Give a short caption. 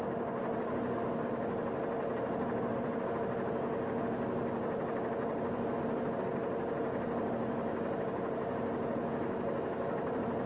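Boring mill running as its table travels under a dial indicator, a steady motor whine.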